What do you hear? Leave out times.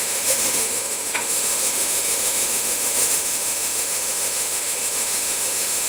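Bandsaw cutting through a thick block made of stacked wood strips, a steady cutting noise as the block is fed into the blade.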